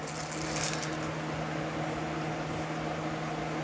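Steady low mechanical hum of room background noise. A few faint crinkles of plastic wrapping come about half a second to a second in, as a small snow globe is freed from its bag.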